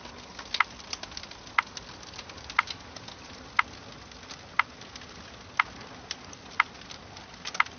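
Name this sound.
clock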